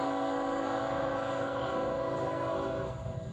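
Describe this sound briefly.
Union Pacific diesel locomotive approaching, its engine a low rumble that grows steadily louder.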